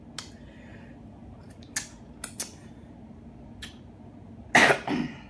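Close-miked eating sounds: scattered sharp mouth clicks and lip smacks while chewing, then one louder, half-second burst about four and a half seconds in.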